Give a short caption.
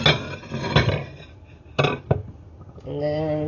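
Dishes and plastic containers knocking and clattering as they are handled and stacked.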